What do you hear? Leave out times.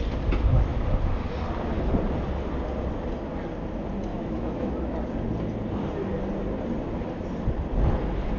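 Wind rushing over the microphone of a moving bicycle-mounted action camera, with city traffic and tyres on a wet road beneath it.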